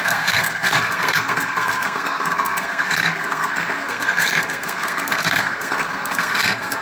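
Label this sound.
marble run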